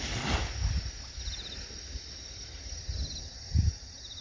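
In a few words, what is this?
ocean waves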